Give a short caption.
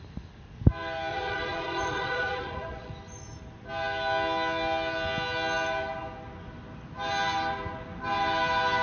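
Diesel locomotive's multi-note air horn sounding the grade-crossing signal as LDRR 1504 approaches: two long blasts, a short one and a long one. Two more long blasts follow later.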